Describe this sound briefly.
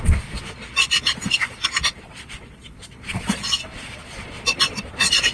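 Small eating and handling noises from a fork, a plate and a plastic bottle: irregular light clicks and scrapes.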